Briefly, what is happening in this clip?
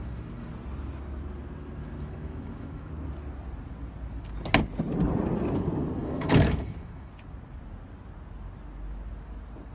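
Nissan NV200 van's doors being worked.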